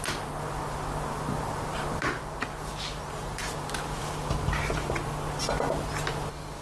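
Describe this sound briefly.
Handling noises from a black plastic bucket being turned and worked on while an LED strip is fitted inside it: scattered clicks, taps and rustles.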